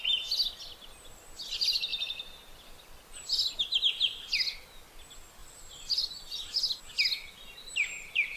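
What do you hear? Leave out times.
Birds chirping and twittering without pause, a dense run of short, quick calls, many sliding downward in pitch.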